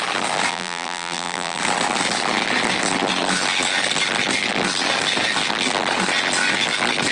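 A loud arena concert picked up by a phone microphone and overloaded, so crowd and sound system blur into a steady distorted din. Short sharp pops are scattered through it.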